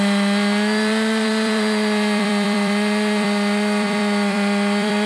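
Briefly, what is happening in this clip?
Husqvarna 365 X-Torq two-stroke chainsaw running at full throttle while cutting into a large, well-seasoned sycamore stem. The pitch sags a little under load.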